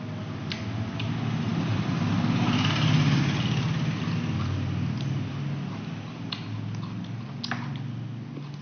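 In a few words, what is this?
chewing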